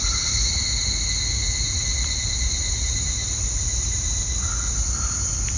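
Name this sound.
cicada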